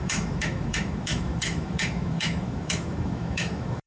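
A run of sharp, clean ticks, about three a second at first, slowing gradually, with the last tick about three and a half seconds in.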